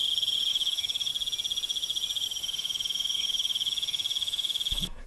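Crickets trilling steadily in a high, finely pulsing chorus. About five seconds in it stops and louder sounds cut in.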